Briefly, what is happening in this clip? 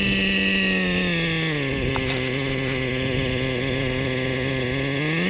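Small nitro engine of a Traxxas Slayer 4x4 RC truck running at a steady high idle.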